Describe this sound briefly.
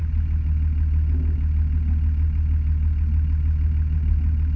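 Toyota HJ61 Land Cruiser's 12H-T turbo-diesel straight-six running at low revs, a steady deep rumble heard through a body-mounted camera.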